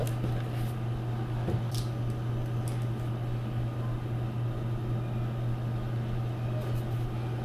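Steady low mechanical hum, with a few faint clicks and rustles over it.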